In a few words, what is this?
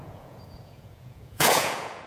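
gunshot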